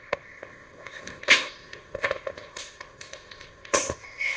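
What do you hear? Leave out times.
A clear plastic transfer sheet being handled and smoothed onto cloth: scattered sharp clicks and taps.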